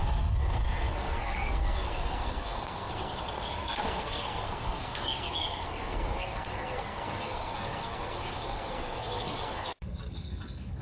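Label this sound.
birds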